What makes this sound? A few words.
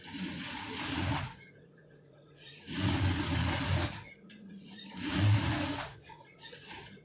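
sewing machine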